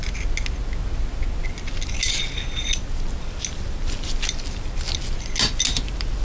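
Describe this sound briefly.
Metal tools and parts clinking against each other and the cylinder head.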